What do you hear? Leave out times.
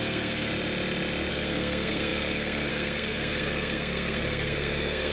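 Proxxon Super Jigsaw, a small electric crafter's jigsaw, running steadily as its blade cuts through a hard-shelled dried gourd.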